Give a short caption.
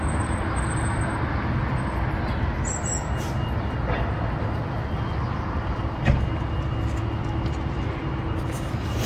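Road traffic.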